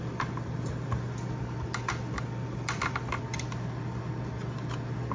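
Scattered light clicks and taps from handling a plastic sprinkle shaker and dough over a metal baking sheet, bunched in quick little clusters in the first half, over a steady low hum.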